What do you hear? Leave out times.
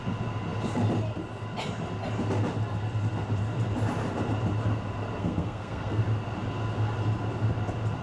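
Electric commuter train running at speed, heard from the front of the cab: a steady rumble with a few clicks of the wheels over rail joints.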